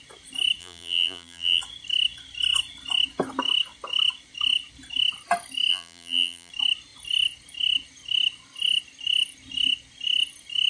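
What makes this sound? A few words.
cricket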